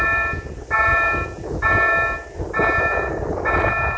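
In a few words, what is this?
level crossing bell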